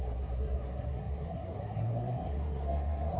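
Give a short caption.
NABI 42-BRT transit bus heard from inside the passenger cabin.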